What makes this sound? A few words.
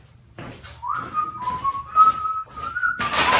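whistling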